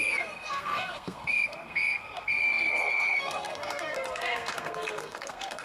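Referee's whistle at a rugby match: three short blasts, then a long blast of about a second, with voices from players and spectators around them.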